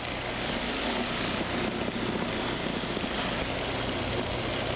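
Food processor running steadily, its S-blade churning a grainy mix of ground almonds, coconut flakes and sugar as a quarter cup of liquid is worked in for a cake batter. A constant motor hum sits under a rough, gritty churning.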